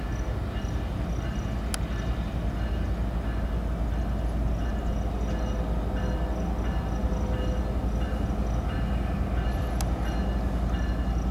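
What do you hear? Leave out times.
Diesel freight locomotives approaching, their engines a steady low rumble that grows louder.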